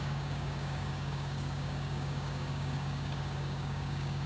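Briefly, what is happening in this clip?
Fire trucks' diesel engines running steadily under pump load, with water pouring from their discharges into a portable dump tank.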